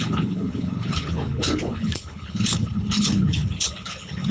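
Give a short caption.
A large knife being driven through a blue marlin's body by striking its back with a bar.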